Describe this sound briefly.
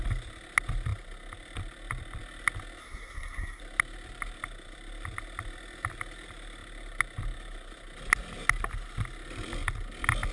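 Kawasaki KDX 200 single-cylinder two-stroke dirt bike engine running while riding over a snowy trail.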